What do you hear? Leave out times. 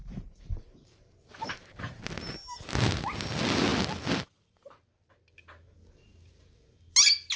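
Siberian husky "singing".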